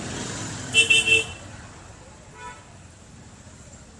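A vehicle horn toots three times in quick succession about a second in, over steady street traffic noise, followed by a fainter, shorter beep a little later.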